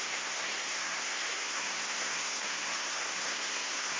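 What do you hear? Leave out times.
A small cascade of water splashing down a rocky mountain stream bed, a steady rushing hiss.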